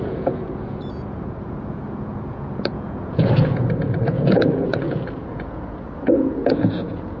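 Street traffic at a road junction: a car passing about halfway through over a steady low hum, with several sharp clicks and knocks, the loudest two close together near the end.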